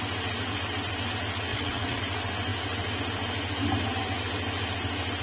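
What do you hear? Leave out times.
A steady, high-pitched insect trill, like crickets, that goes on without a break.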